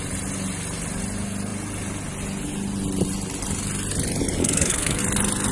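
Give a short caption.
Petrol push lawn mower running at a steady pace while being pushed over grass.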